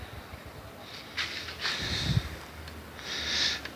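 A man breathing out sharply through the nose several times while he struggles one-handed to work the coaxial cable connector loose from a satellite dish LNB, with a low handling thump about two seconds in.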